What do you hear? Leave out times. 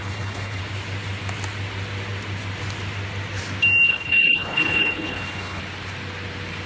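Needle detector conveyor running with a steady low hum.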